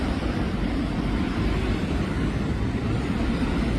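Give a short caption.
Steady road traffic at a busy city intersection, with car and truck engines running close by.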